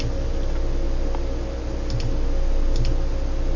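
A few faint computer mouse clicks, each a quick double tick of press and release, over a low steady hum.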